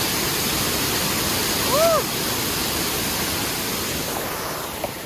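Steady rushing of a glacial meltwater torrent in white water, an even wash of sound that eases a little near the end, with one brief rising-and-falling note about two seconds in.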